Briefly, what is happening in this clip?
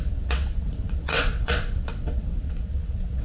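Fire crackling in a fireplace: irregular sharp pops and snaps, a few of them much louder, over a low steady rumble.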